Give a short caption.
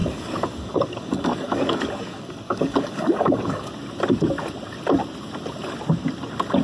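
Water splashing at the side of a fishing boat, with irregular knocks and thumps on the hull and deck, as a muskie is landed by hand and brought aboard.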